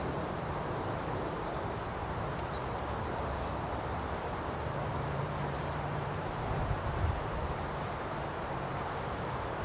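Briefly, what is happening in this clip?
Outdoor ambience: a steady low background rumble with faint, short bird chirps scattered through it.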